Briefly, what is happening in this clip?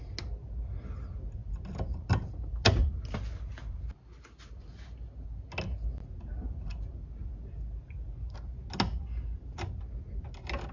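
Irregular light metallic clicks and taps from pliers crimping and pressing crimp connectors onto the terminals of a battery charger's diode plate, over a faint low background hum.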